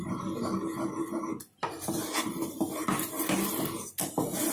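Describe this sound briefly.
Wooden spatula stirring thick custard and bread crumbs in a stainless steel saucepan, with irregular scraping and light knocks against the pan.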